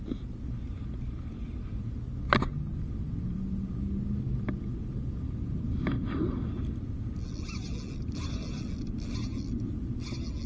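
A low steady rumble with a sharp click about two and a half seconds in. From about seven seconds in, a spinning reel buzzes in short rapid spurts under the load of a hooked bluefish.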